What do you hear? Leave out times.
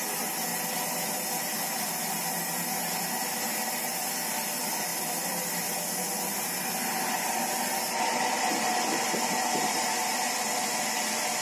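Sawmill saw running steadily, a loud, even whine and hiss that holds with no letup.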